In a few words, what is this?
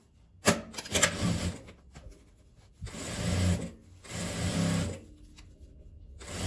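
sewing machine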